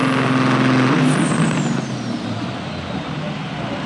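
Diesel semi truck engine at full throttle pulling a sled, its turbocharger whistle climbing. About a second in the throttle is let off: the engine drops away and the turbo whine winds down.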